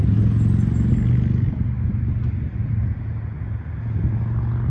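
A car engine idling steadily nearby with a low, even hum, loudest in the first couple of seconds and easing a little after.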